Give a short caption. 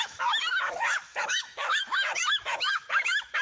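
Several small dogs barking and yapping nonstop at a cornered lizard, with many shrill, high-pitched barks overlapping.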